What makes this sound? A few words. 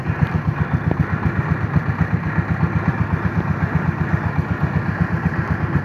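truck engine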